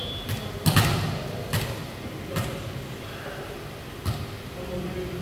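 Volleyball rally in a large hall: a few separate thuds of the ball being played and players landing on the court, the strongest about half a second in, then more spaced roughly a second apart.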